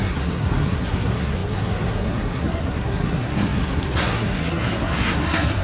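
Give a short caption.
Freight cars of a manifest train, covered hoppers, rolling past: a steady rumble of steel wheels on rail.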